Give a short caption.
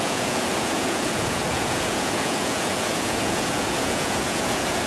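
Mountain waterfall below a lake's spillway, whitewater cascading down rock slabs in a loud, steady rush.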